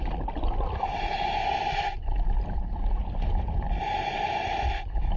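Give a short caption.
A diver breathing underwater through a demand regulator.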